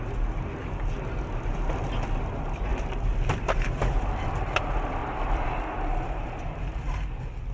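Car in motion heard from inside the cabin: a steady low road and engine rumble, with a few short sharp knocks about three and a half and four and a half seconds in. The rumble falls away sharply near the end.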